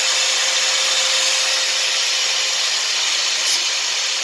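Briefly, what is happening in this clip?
Corded power tool cutting into a truck's sheet-metal fender.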